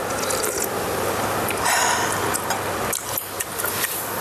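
Webfoot octopus and pork belly stir-fry sizzling and crackling in a hot pan, with a steady low hum underneath. The sizzle swells briefly about two seconds in.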